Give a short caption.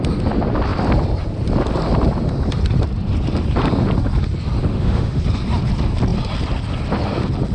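Wind buffeting a camera microphone and tyres rumbling over a dirt trail as a downhill mountain bike rides fast through woodland, with frequent knocks and rattles from the bike.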